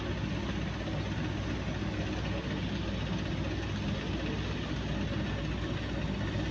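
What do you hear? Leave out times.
Hyundai wheeled excavator's diesel engine running steadily as the machine digs sand and swings to dump it into a trolley.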